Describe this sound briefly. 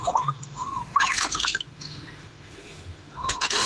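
Fertilizer solution (urea and complete fertilizer dissolved in water) poured from a plastic scoop onto dry leaves and soil at the base of a grapevine.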